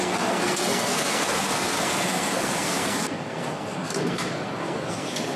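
Assembly-hall ambience in a tractor factory: a steady wash of machinery noise that cuts off abruptly about three seconds in, giving way to a quieter hum with scattered sharp clicks and knocks.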